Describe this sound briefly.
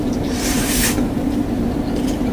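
Eating by hand: soft squishy sounds of fingers working rice on a plate and chewing, with a few short noisy bursts, over a steady low hum.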